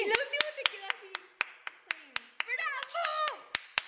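Hand clapping in a steady rhythm, about four claps a second, mixed with girls' excited voices.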